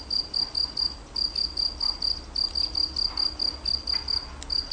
LHoumeau, France - Locust
Locust singing in the grass, along a WW2 abandoned bunker.